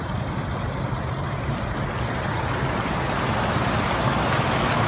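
Steady rumble and hiss of road traffic, growing gradually louder.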